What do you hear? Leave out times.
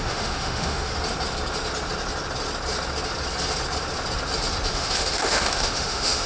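Heavy recovery truck running under load as a jackknifed semitrailer is dragged back onto the road, with rumbling and clanking from the rig.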